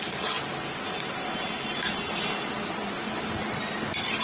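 A spoon stirring sliced onions, herbs, whole spices and water in a pressure cooker pot, with a few light clinks of the spoon against the pot; the sharpest clink comes near the end.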